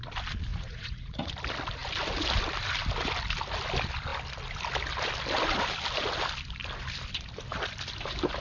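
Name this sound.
water splashing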